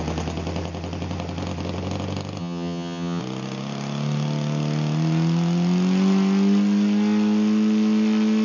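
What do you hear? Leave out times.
O.S. FT300 Super Gemini flat-twin four-stroke glow model engine swinging a propeller.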